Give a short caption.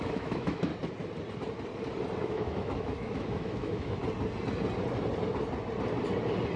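Passenger coaches of an express train passing close at speed.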